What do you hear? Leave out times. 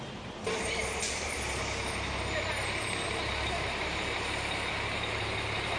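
Heavy diesel construction machinery running.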